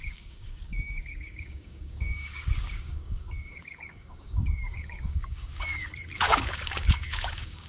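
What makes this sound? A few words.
bird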